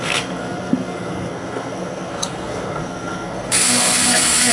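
A few light clicks and taps, then about four seconds in a high-speed rotary tool switches on and runs steadily with a loud high hiss, abrading the inside of an injection-moulded plastic rifle stock to roughen it for bedding epoxy.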